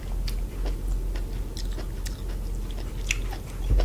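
Close-up chewing of cooked lobster tail meat, with small wet clicks and smacks of the mouth scattered through it. A low steady hum runs underneath.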